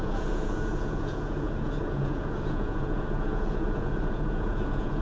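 Mercedes-Benz Citaro city bus's rear-mounted engine idling steadily while the bus stands at a stop.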